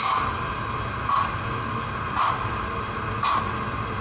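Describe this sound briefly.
Roco HO-scale BR 10 model steam locomotive running and slowing down: its chuffing goes from a rapid beat to slower beats.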